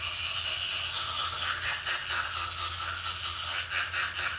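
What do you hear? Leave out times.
Battery-powered electric toothbrush buzzing steadily while brushing teeth, the head rattling and scraping against the teeth, its tone shifting as the mouth moves.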